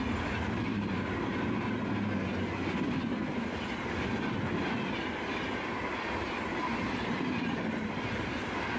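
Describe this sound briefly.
Indian Railways express train approaching and passing at about 130 km/h.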